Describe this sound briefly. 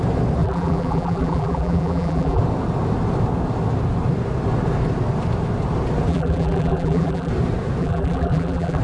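Straight-piped exhausts of lowered old Japanese cars cruising in convoy at steady speed: a continuous low engine drone mixed with road noise.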